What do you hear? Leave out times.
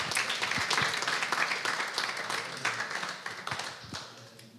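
Audience applauding.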